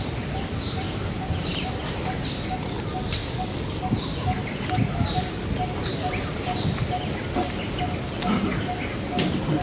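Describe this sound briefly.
Outdoor ambience of insects and birds.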